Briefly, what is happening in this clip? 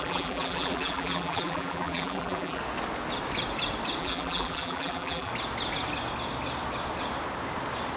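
Garden ambience.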